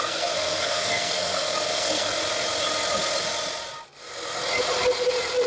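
18-inch bandsaw ripping a thick wooden block fed on its sliding trolley: the blade rasps steadily through the wood over the machine's running noise. The sound drops away briefly about three and a half seconds in, then comes back with a steadier tone.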